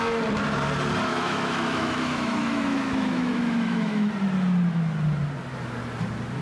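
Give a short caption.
Lamborghini Gallardo V10 on a chassis dyno coming off a full-throttle pull.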